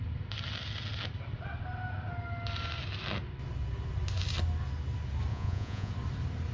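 Stick welding on square hollow steel tube with a small inverter welder: four short bursts of arc crackle and hiss as joints are tacked. A rooster crows once between the second and third bursts.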